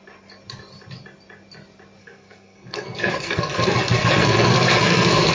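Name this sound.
sewing machine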